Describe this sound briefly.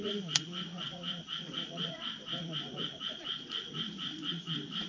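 A chorus of frogs calling.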